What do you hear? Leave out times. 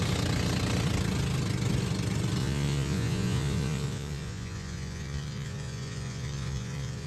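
Outrigger boat's engine running steadily under way.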